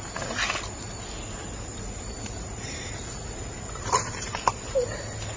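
Steady high-pitched chirring of night insects such as crickets, with a few faint clicks and knocks about four seconds in.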